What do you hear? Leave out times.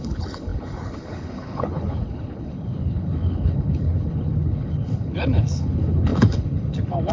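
Steady low rumble of wind and boat noise while a bass is fought and reeled in.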